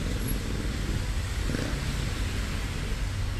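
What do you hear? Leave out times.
Road traffic on a wet road: a steady noise of tyres and engines.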